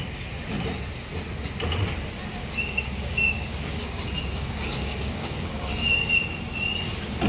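Heavy diesel machinery running with a steady rumble, with several short, high-pitched metallic squeals from about two and a half seconds in, and a louder surge in the engine near the end.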